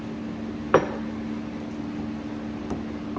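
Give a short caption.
Scattered light metallic clinks and taps, about half a dozen, as a steel hydraulic cylinder gland is handled and a seal is worked into its groove by hand, over a steady low hum.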